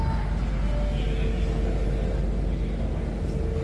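Ocean Express funicular car moving slowly, heard from inside the carriage: a steady low rumble with a constant humming tone over it.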